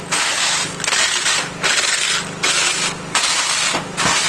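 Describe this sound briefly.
Cremated animal bone fragments being crushed by hand in a bowl.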